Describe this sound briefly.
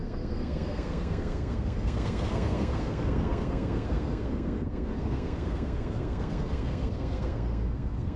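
Double-stack container well cars rolling past close by, a steady loud rumble of wheels on rail with rhythmic clicking over the rail joints.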